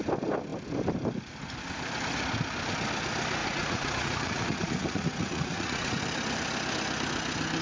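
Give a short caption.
Fordson Model N tractor's four-cylinder engine running steadily as it pulls a two-furrow plough.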